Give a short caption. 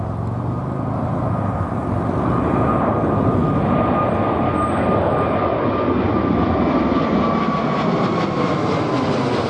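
Boeing 777-300ER's twin GE90-115B turbofans at climb power as the jet climbs out after takeoff and passes directly overhead: a loud, steady roar with a fan whine that slowly falls in pitch on the approach.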